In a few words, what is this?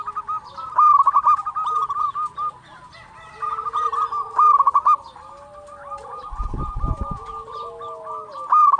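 dove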